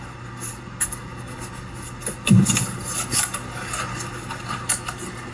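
A small cardboard product box is set down on a table with a soft thump about two and a half seconds in. Light crackling and scraping of cardboard follow as fingers pry its end flap open.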